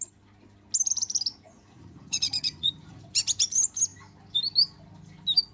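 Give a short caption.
Male kolibri ninja, a purple-throated sunbird, singing on and on: a fast string of high, thin chirps and short rattling trills with only brief pauses.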